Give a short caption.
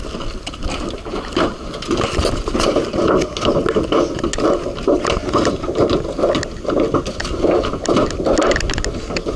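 Irregular footsteps and scuffs of people stepping across piled rubber tires, with many sharp knocks and clicks.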